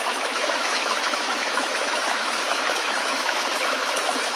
Kneža, Most na Soči, Slovenia - A Bee Stream in the Valley Of Baska Grapa
A tributary of a brook in the Valley Of Baska Grapa
TASCAM DR100-MKIII
Audio Technica 897 Line+Gradient Shotgun Microphone
Walking on the tributary up & down to get some interesting moments, while placing the boom pole in the right direction of the water source.